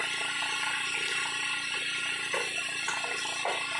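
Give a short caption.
A fishing hand line being hauled in by hand over the wooden edge of a boat: a handful of short sharp clicks and knocks.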